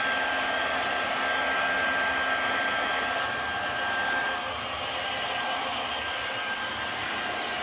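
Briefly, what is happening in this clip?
Hair dryer blowing steadily, a constant rushing noise with a thin high whistling tone in it, drying a freshly bathed dog's coat.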